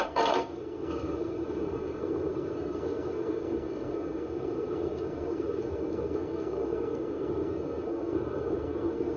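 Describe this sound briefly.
Homemade sheet-metal wood heater stove.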